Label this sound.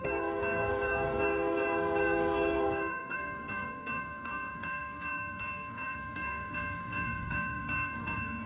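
crossing bell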